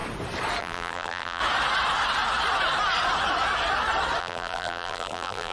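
Audience laughter from many people. It swells about a second in and thins out near the end.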